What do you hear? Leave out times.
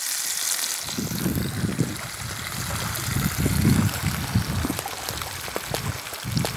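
Walleye fillets sizzling as they fry in a pan over a campfire.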